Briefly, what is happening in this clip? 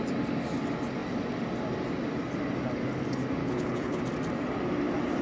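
Jet engines of a Boeing 787 running as it is pushed back by a tug: a steady jet roar with a high whine.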